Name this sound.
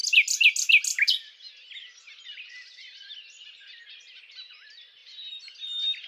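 nightingale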